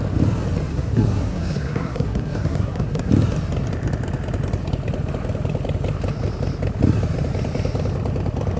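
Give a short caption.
Harley-Davidson V-Rod's V-twin engine running as the motorcycle is ridden, with a steady rush of wind noise over it.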